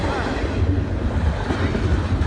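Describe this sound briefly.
Double-stack intermodal well cars of a Norfolk Southern freight train rolling past close by, their steel wheels running on the rails in a steady low noise.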